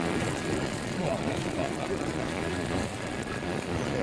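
Automatic pillow-type (flow-wrap) packing machine running steadily as it wraps face masks in plastic film, an even mechanical running noise with a faint steady high tone.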